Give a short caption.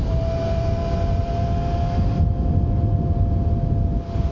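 Velimotor VGX6 electric motorcycle riding along, its motor whine running under heavy wind rush on the microphone.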